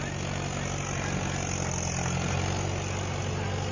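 Mahindra 475 DI tractor's four-cylinder diesel engine running steadily under heavy load as it hauls a fully loaded trolley up a steep dirt slope, its front wheels lifting.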